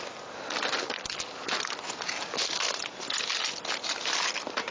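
Footsteps on loose scree: irregular crunching and clattering of broken rock shifting underfoot. It is sparse at first and gets busier from about half a second in.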